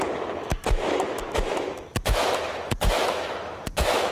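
Iranian-made G3 battle rifle in 7.62×51mm NATO firing single shots, about one a second, roughly four in all. Each loud report is closely followed by a second crack and then a ringing tail.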